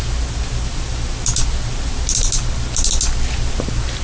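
Short clicks from a computer mouse and keyboard: a pair about one and a half seconds in, then two quick runs of about four clicks each. A steady low hum sits under them.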